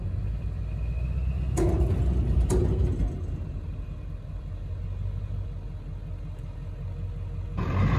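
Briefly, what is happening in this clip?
Truck engine running.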